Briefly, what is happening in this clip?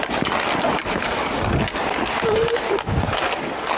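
Ice hockey skates scraping and carving on the ice, with repeated sharp clacks of a stick on pucks and pucks striking goalie pads, heard close through a clip-on microphone.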